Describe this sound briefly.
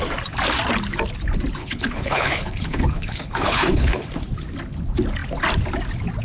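Small waves lapping and splashing against the hull of a small outrigger canoe, in irregular washes.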